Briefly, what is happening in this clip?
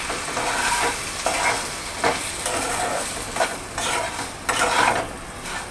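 Wooden spatula stirring sugar-coated grapes in a coated kadai over a steady sizzle from the hot pan.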